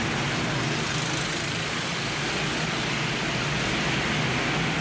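Several racing go-kart engines running together as the pack laps the track, a loud, steady drone inside a concrete hall.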